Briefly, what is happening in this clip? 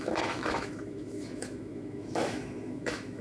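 Hands handling a shrink-wrapped foam-board puzzle sheet and its manual in a cardboard box: a string of short knocks and plastic rustles.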